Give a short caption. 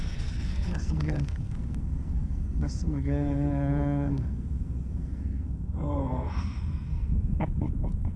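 A steady low outdoor rumble, with scattered light clicks from a fishing reel being handled.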